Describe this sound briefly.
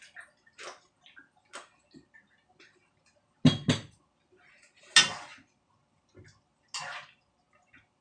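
Kitchen clatter of a curry being seasoned and stirred: light clinks and knocks of bottles being handled, a metal spoon striking and scraping a frying pan.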